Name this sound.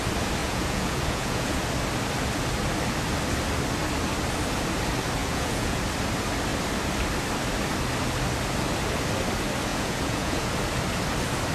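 waterfall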